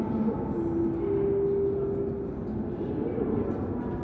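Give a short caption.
Seoul Metro Line 2 electric subway train (5th-batch trainset 246) pulling into the station.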